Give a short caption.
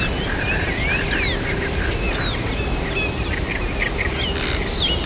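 Several songbirds chirping and whistling in many short, rapid phrases over a steady low rumble of outdoor background noise.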